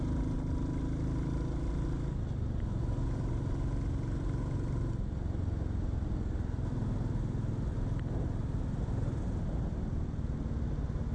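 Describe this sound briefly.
Royal Enfield Classic 350's single-cylinder engine running as the motorcycle rides through city traffic, its low engine note mixed with road and wind noise.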